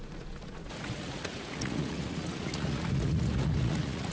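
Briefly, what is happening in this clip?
Thunderstorm: steady rain hissing.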